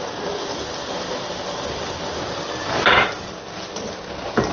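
Pot of chicken biryani sizzling softly on a gas burner, with a single sharp knock about three seconds in.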